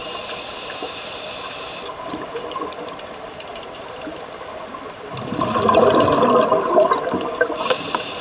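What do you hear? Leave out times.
Scuba breathing through a regulator heard underwater.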